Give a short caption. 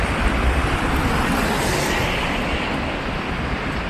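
Cars and a van driving past on a wet road, their tyres hissing on the wet asphalt.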